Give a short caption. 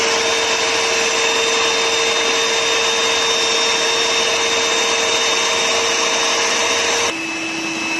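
Singer electric hand mixer on its stand, its beaters whisking a liquid mixture in a plastic bowl.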